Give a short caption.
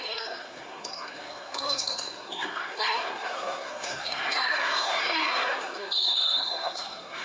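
Basketball game sounds echoing in a gym.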